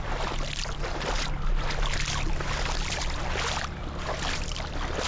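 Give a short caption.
Gumboots wading through shallow floodwater.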